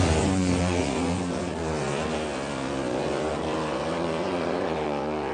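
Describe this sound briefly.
Two motorcycles launching off the drag-strip start line and accelerating hard. The engine note climbs through each gear and drops at each upshift, about five shifts in a row, and grows fainter as the bikes pull away.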